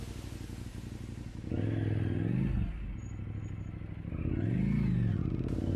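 KTM motorcycle engine running at low speed. The throttle is opened twice, about two and about five seconds in, each time revving up and back down, and a third rev begins right at the end.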